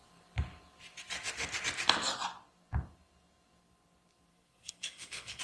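A kitchen knife sawing through an orange's peel and flesh on a wooden cutting board: two runs of quick rasping strokes, about ten a second, with a couple of low knocks of the blade or fruit against the board.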